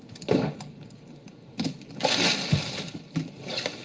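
Packing material crinkling and crackling in irregular bursts as parcels are handled, the longest burst about halfway through, with a dull thump just after it.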